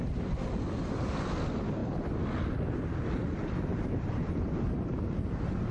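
Wind buffeting the microphone: a loud, steady rumble that covers everything else.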